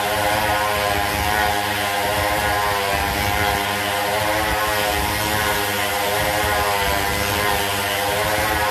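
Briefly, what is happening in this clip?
Motorcycle engines running hard as riders circle the vertical wall of a wooden wall-of-death drum. The engine note rises and falls steadily as the bikes lap.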